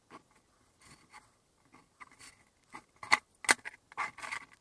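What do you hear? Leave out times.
Pen drawing lines along a steel ruler on graph paper: short scratchy strokes and small knocks as the ruler is moved and set down.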